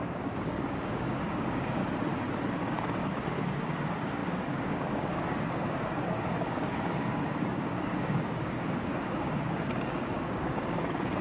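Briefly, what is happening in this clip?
Sikorsky S-64 Skycrane heavy-lift helicopter overhead carrying a slung load on a long cable. Its rotor and turbine noise is steady and loud.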